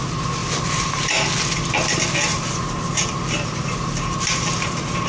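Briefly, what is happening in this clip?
A fluted bundt cake tin being greased by hand with a wad of paper: soft rubbing inside the tin, with scattered light taps and clicks as the tin shifts on the counter.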